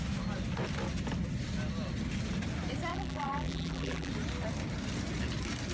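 Steady low hum of an airliner cabin on the ground, under indistinct chatter of many passengers talking.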